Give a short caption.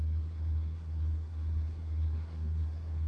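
Diesel engine of a standing passenger train idling.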